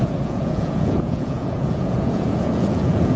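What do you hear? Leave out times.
Cumbre Vieja volcano's lava fountain erupting.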